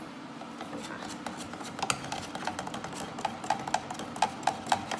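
Wooden stick stirring liquid inside a plastic watering can, knocking against the can's sides in a run of quick, irregular clicks and taps.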